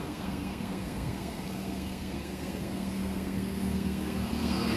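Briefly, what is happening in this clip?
Road traffic.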